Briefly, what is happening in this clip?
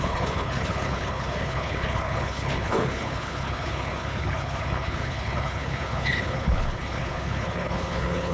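Crane truck's engine running steadily to drive the truck-mounted knuckle-boom crane, with a steady whine over its low throb.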